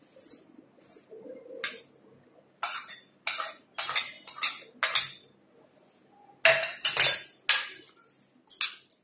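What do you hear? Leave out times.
Steel spoons clinking and tapping against small stainless-steel bowls and a steel kadhai as spices are tipped into chopped vegetables and the mix is stirred.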